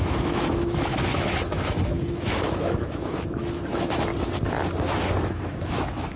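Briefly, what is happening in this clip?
Wind buffeting the microphone, with scattered knocks and rustles from handling.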